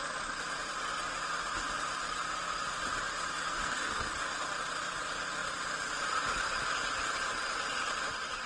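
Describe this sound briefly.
Go-kart engine running at racing speed, a steady drone whose pitch rises and falls slightly as the kart goes through the corners.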